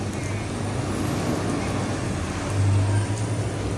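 Steady outdoor noise of rain falling, heard through an open window, over a low rumble that swells briefly about three seconds in.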